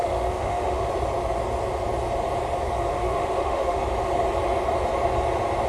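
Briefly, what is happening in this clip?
Steady low rumble with a constant hum, unchanging throughout, with no distinct events or bird calls.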